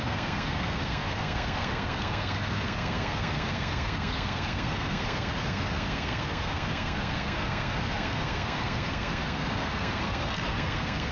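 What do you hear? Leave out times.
Steady rush of the Rhine Falls: a large waterfall's water pouring and crashing, an even noise that does not let up.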